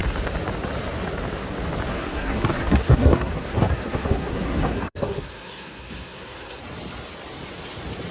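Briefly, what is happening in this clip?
Typhoon wind gusting hard against the microphone, with heavy surf breaking on a harbour seawall.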